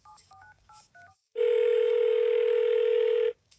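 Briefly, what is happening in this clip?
A touch-tone telephone number being dialed: about ten short keypad beeps, each a pair of pitches, in quick groups.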